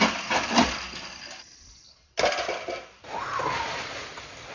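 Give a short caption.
Angle grinder cutting through the steel rear body and frame of a car in several stretches, its pitch sagging and rising under load.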